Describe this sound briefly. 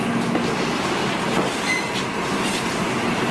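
Steady loud machinery din of a working bakery, with a faint hum that comes and goes and a few light knocks and clatters.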